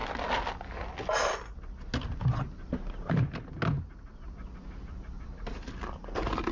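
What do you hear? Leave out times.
Dry dog kibble scooped with a cup from a plastic storage bin and poured into stainless steel dog bowls: a series of separate rattling pours and clinks.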